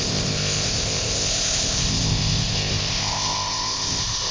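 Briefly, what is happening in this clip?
Electric straight-knife cutting machine running with a steady motor hum as its vertical reciprocating blade cuts through a thick layered stack.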